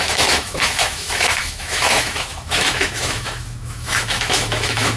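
Plastic snack packet being torn open and handled: a run of faint, irregular crinkles and crackles as a corn roll is pulled out of it. A faint low hum sets in about halfway through.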